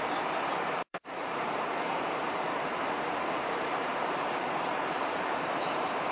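Steady cabin noise of an Airbus A320 in flight: an even rush of airflow and the IAE V2527-A5 turbofans. The sound cuts out briefly twice about half a second in.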